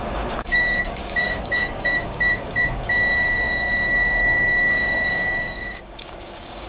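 Multimeter continuity beeper sounding as the probes touch a starter motor's armature: a quick run of short beeps, then one steady beep held for nearly three seconds before it stops. The beep signals an unbroken circuit.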